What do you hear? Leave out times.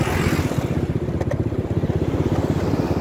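Motorcycle engine running steadily while riding, with road and wind noise.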